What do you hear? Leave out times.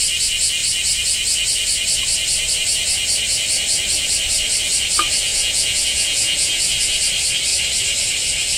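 Cicadas calling.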